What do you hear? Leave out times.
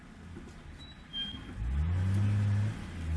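Nissan Patrol off-road 4x4's engine revving hard in repeated surges as it is driven over rough ground.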